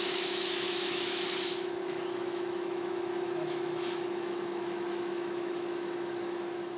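Spray gun hissing as paint is sprayed onto a CNC-cut MDF panel, cutting off about one and a half seconds in. A steady motor hum from the spray equipment runs underneath.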